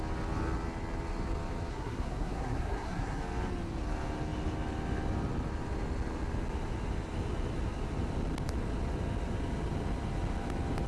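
Wind rushing over a cotton-wrapped microphone inside a motorcycle helmet at highway speed, a steady low rumble, over the hum of a Yamaha R15 V3's single-cylinder engine. The engine note sags slowly, dips briefly about three and a half seconds in, then holds steady; a few light clicks come near the end.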